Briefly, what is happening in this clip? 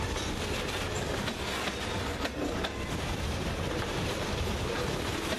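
Covered hopper cars of a freight train rolling past close by: a steady rumble of steel wheels on rail with frequent clickety-clack of the wheels.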